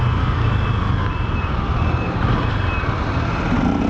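Motorcycle engine running steadily while riding, with wind and road noise. Faint short high beeps repeat in the background.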